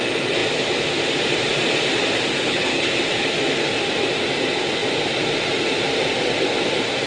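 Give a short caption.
Steady jet engine and rushing air noise heard from inside an aircraft in flight.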